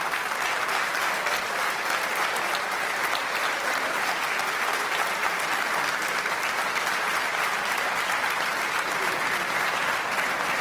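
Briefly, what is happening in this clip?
A large audience applauding, a dense, steady clapping that keeps up without a break.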